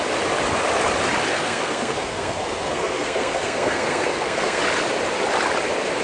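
Shallow sea surf washing over a sandy beach: a steady rush and fizz of foaming water.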